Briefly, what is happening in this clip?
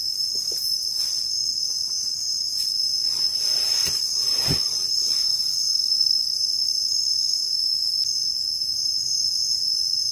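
Crickets chirping in a steady, high-pitched night chorus.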